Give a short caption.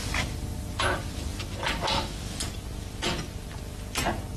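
Scattered sharp metallic clicks and clinks of a socket wrench working on the cylinder head of a diesel engine as the injectors are fitted and tightened, about eight at uneven intervals, faint over a low steady hum.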